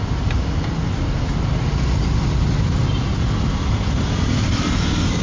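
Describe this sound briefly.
Street traffic noise: a steady rumble of passing vehicles.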